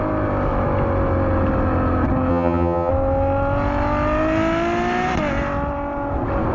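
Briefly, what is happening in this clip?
Ferrari GTC4 Lusso's 6.3-litre V12 engine pulling under acceleration.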